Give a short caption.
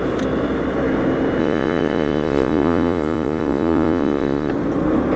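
Road and wind noise from a moving scooter in traffic.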